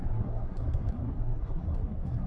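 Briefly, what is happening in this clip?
City bus heard from on board while under way: steady low engine and road rumble with scattered light rattling clicks.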